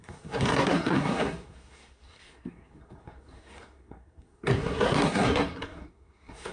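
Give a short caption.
Plastic lint filter of an Indesit condenser tumble dryer being pulled out of its slot in the door opening, handled and pushed back in. The sound is a few bursts of plastic knocking, rubbing and rustling.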